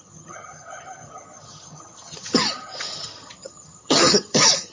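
Street dog coughing: one sharp hoarse cough about two and a half seconds in, then two more in quick succession near the end, each dropping in pitch.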